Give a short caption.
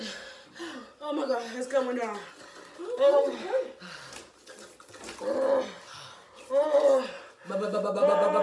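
Women's wordless pained vocal sounds: short groans and cries in bursts.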